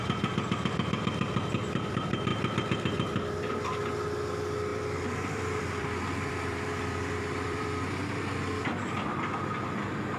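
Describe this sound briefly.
Hitachi tracked hydraulic excavator's diesel engine running with a steady hydraulic whine, broken by several bursts of rapid pulsing.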